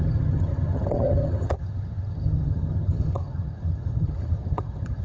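Handling noise from a smartphone filming through a clip-on telephoto lens: sharp clicks and knocks, the loudest two about a second in, over a low rumble that cuts off suddenly about one and a half seconds in.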